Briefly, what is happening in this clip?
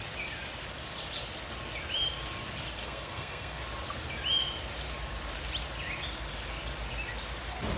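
Small songbirds chirping and calling with short, slurred notes over a low steady outdoor rumble.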